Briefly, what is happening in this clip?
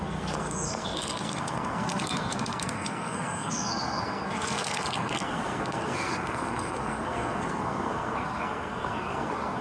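Small songbirds chirping in short, high, falling phrases over a steady woodland background hiss.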